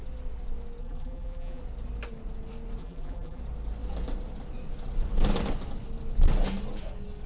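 Solaris Urbino 18 IV articulated city bus running, heard from the driver's cab, with low running rumble and a steady whine as it slows for a stop. There are several short, loud hiss-like bursts about halfway through and again near the end.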